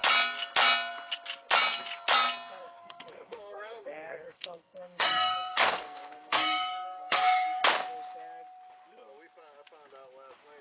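A rifle fired about five times in quick succession at steel targets, each shot followed by the ring of struck steel. After a pause of about two seconds, a single-action revolver is fired five times and the steel plates ring, the last ring dying away over about two seconds.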